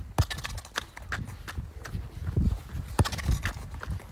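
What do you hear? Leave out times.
Quick irregular taps of a football against boots and shoes scuffing and stepping on tarmac as the ball is dribbled, over a low rumble.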